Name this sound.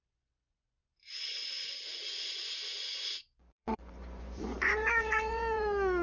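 cat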